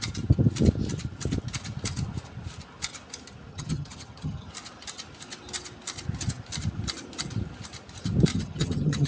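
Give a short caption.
Manual hedge shears clipping Fukien tea foliage.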